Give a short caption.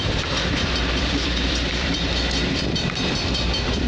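VIA Rail passenger train led by EMD F40PH-2 diesel locomotives running past: a steady low diesel rumble and wheels on the rails. Over it the locomotive's air horn sounds four blasts, long, long, short, long, the level-crossing signal, with the last blast the longest.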